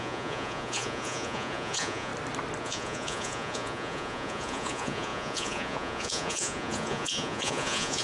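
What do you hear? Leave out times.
Close-up chewing and biting of sauce-coated fried chicken, with scattered sharp wet mouth clicks and crunches.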